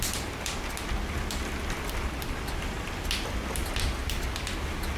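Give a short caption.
Wood fire crackling in a wood-burning stove, with irregular sharp pops, over a steady hiss of rain and a low rumble of wind.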